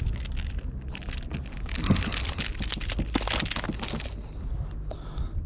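Water splashing and crackling close to the kayak as a hooked Cortez barracuda is handled and released at the surface. The crackling is densest from about one and a half to four seconds in, then thins out.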